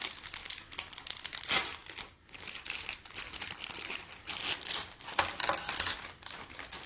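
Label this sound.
plastic bag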